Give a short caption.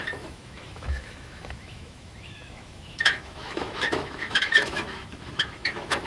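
Small clips being snapped onto the rack rods inside a folding reflector oven made of thin metal flashing.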